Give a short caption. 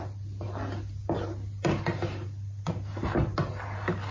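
Spinach puree hitting hot oil with fried onion and spices in a pan.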